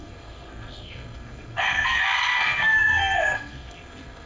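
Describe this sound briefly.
Animal calls.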